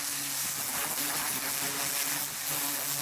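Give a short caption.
Pressure washer running steadily, its high-pressure water jet hissing as it blasts into the soil of a flower bed and tears out the weeds by the roots. The hiss swells and eases as the wand is swept back and forth.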